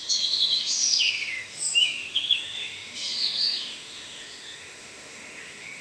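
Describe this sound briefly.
Woodland songbirds singing, several overlapping songs of quick trills and whistled phrases.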